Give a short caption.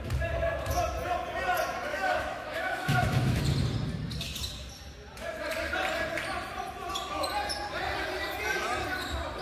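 A basketball being dribbled on a hardwood gym floor during live play, under voices shouting and calling that echo through the hall.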